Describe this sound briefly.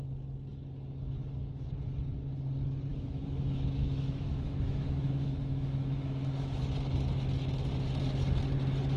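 Tracked armoured vehicles driving. First a modified M113 carrier runs with an engine whine that rises steadily in pitch.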